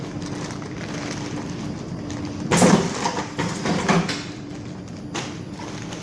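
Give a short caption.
Automatic bread bag clipping machine running with a steady hum.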